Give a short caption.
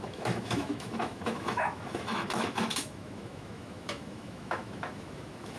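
Irregular clicks, small metallic knocks and scrapes of a long hand screwdriver undoing the mounting screws on the black metal modules of an autopilot computer rack.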